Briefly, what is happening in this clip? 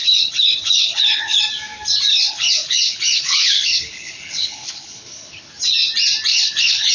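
Songbirds chirping and trilling, with bursts of rapid trills coming and going.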